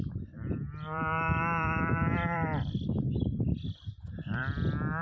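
A man imitating a cow mooing with his hand cupped over his mouth: two long, steady moos, the second starting about four and a half seconds in.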